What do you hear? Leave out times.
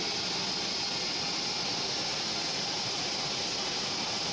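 Log band sawmill cutting through a mahogany log.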